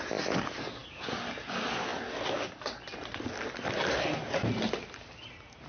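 A long cardboard shipping box being opened by hand: irregular scraping and rustling of cardboard flaps and plastic wrap, with a few sharp knocks.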